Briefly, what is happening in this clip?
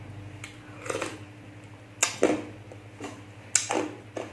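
Close-up eating sounds: a metal spoon scooping soft cucumber chunks from a glass bowl of sweet liquid, and wet mouth sounds of chewing and sipping.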